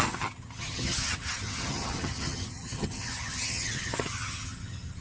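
Rustling and rubbing of a tent's floor and wall fabric as a person shifts around beside an air mattress, with a few soft bumps.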